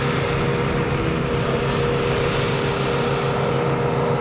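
Extra 300 aerobatic plane's six-cylinder Lycoming engine and propeller droning steadily in flight, holding one pitch throughout.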